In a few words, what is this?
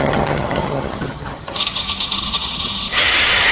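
shower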